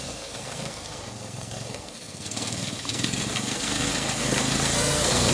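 Polaris 120 youth snowmobile engine running, growing steadily louder from about halfway through as the sled comes closer through deep powder snow.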